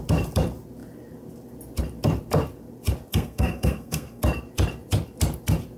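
Pestle pounding raw green string beans in a small mortar: sharp, steady knocks about three a second, with a pause of just over a second about half a second in.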